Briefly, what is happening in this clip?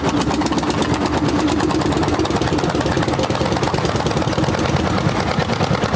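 Orsi Argo hot-bulb tractor's big single-cylinder two-stroke engine running under load while pulling a plough, a loud, steady stream of rapid, even firing beats whose pitch wavers slightly as the load changes.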